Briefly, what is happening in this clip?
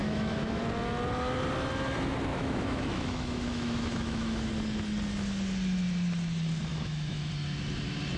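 Kawasaki Ninja sportbike engine at speed on a track, heard from onboard.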